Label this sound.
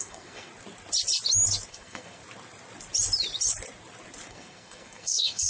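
tit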